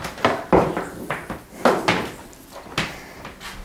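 A handful of light, separate knocks and clicks from an extension cord being handled and moved, about five in all with quiet between.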